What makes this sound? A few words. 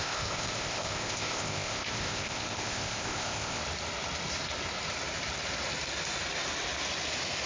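stream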